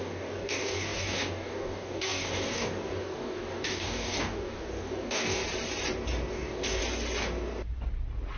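Electric arc welding in short bursts: the arc crackles and hisses for about half a second to a second at a time, six times at roughly one-and-a-half-second intervals, stopping about seven and a half seconds in. A low steady hum runs underneath.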